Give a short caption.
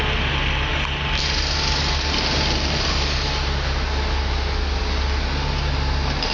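Busy city street traffic: a steady drone of vehicle engines with a low, continuous hum.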